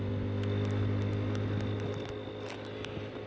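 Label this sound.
scooter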